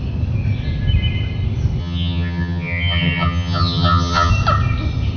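Turkey yelping: a series of about five falling notes about three seconds in, with small songbirds chirping throughout.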